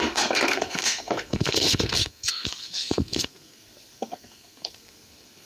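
An ice cube tray full of ice being grabbed and handled: a dense run of clicks and crackles for about three and a half seconds, then a few scattered ticks.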